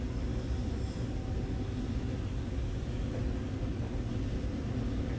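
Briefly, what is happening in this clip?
Stadler GTW 2/6 diesel multiple unit running along the line, a steady low rumble of engine and wheels on rail.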